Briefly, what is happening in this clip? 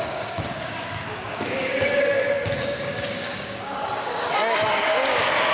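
Women's basketball game in a sports hall: a ball bouncing on the court while players shout and call to each other, the sound echoing in the hall.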